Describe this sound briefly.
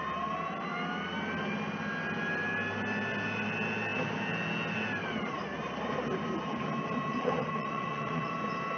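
Drivetrain of a 2006 Orion VII CNG city bus with a Cummins C Gas Plus natural-gas engine and Voith D864.3 automatic transmission, accelerating.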